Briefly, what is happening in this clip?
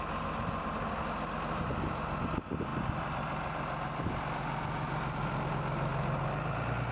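Diesel engine of a 2003 John Deere 8120 MFWD tractor running steadily.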